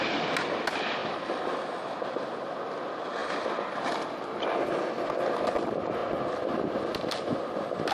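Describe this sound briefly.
Skateboard wheels rolling on smooth concrete, a continuous grinding rumble, broken by sharp clacks of the board popping and landing.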